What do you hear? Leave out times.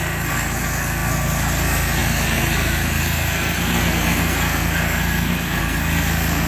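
Engine of an RC Mowers remote-control tracked slope mower running steadily as it cuts tall grass.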